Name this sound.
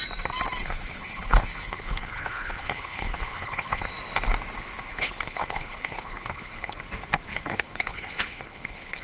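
handling noise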